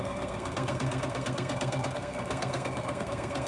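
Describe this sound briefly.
Juki HZL-F600 domestic sewing machine stitching at speed during free motion quilting: a fast, even run of needle strokes over the motor's hum.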